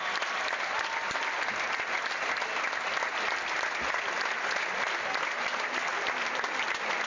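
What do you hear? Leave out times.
Large theatre audience applauding steadily, with a few voices calling out above the clapping.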